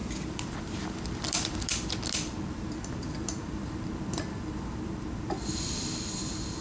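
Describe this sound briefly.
A long-reach lighter's trigger clicked.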